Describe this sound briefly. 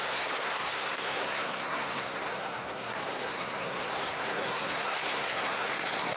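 Small harbour waves washing against a rock seawall.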